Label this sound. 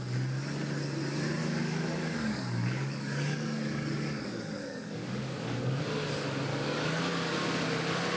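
4WD engine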